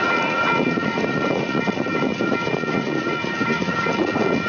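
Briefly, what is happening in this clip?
A long freight train of empty autorack cars rolling past close by: a steady rumble and clatter of wheels on rail, with steady high-pitched tones ringing over it.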